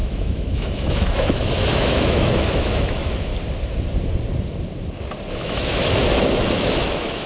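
Small surf breaking and washing through shallow water, swelling twice and easing near the end, with wind rumbling on the microphone.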